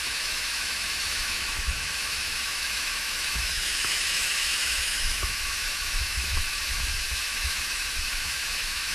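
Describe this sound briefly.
Waterfall rushing close by: a steady hiss of falling water and spray.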